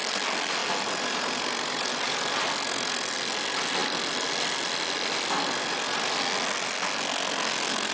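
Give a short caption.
Horizontal automatic ice lolly packing machine running steadily just after start-up: a continuous mechanical whir with a steady high whine and repeated light clicks.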